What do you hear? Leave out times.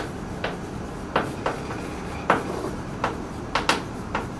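Chalk writing on a blackboard.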